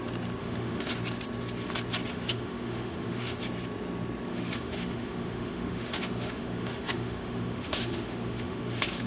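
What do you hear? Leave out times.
1993 Donruss cardboard baseball cards being flipped one by one from hand to hand, each card giving a short soft flick or snap at irregular intervals. A steady low hum runs underneath.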